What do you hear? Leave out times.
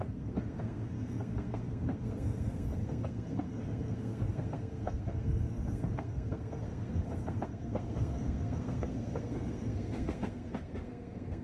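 The 16-cylinder Ruston Paxman diesel engine of Class 56 locomotive 56006 runs under power with a deep throb and a steady high-pitched whine, heard from a carriage window behind the locomotive, with wheels clicking over rail joints.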